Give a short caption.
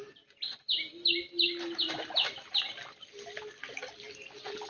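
Small birds calling in runs of short, falling chirps, over lower held calls. Water patters and splashes off a fishing lift net as it is hauled up out of the water.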